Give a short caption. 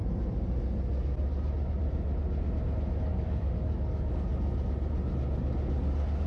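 Train moving along the track, heard from on board: a steady low rumble.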